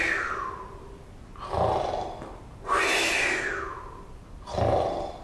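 A man imitating a sleeper's breathing: a short, snore-like breath in, then a longer airy breath out that falls in pitch, repeated about every three seconds.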